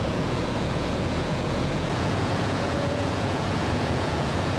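Steady road and traffic noise of a car driving through city streets.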